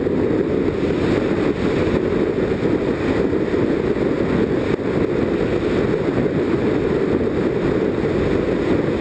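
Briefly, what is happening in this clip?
Onboard sound of a twin-engine RC airplane in flight: a loud steady drone of the motors mixed with wind rushing over the nose-mounted camera. A faint whine shifts slowly in pitch as the throttle changes.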